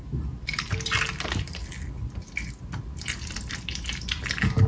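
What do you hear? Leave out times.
Boiled chicken being torn apart by hand over a steel bowl: irregular wet squelching and dripping as meat is pulled from the bones and pieces drop into the bowl.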